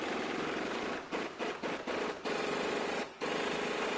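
Pneumatic impact wrench hammering on the front shock absorber top mount nut of a 986 Porsche Boxster S to undo it. It rattles loudly in long bursts broken by a few short pauses.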